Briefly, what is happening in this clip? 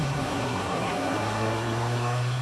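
Dodge Challenger Scat Pack's 6.4-litre HEMI V8, fitted with a cold air intake and a tune, running on a chassis dyno.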